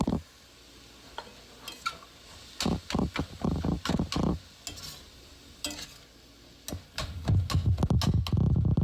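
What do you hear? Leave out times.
Black plastic slotted spatula scraping and knocking against a stainless steel pan while stirring ground meat and chopped greens. It comes in short bursts of strokes.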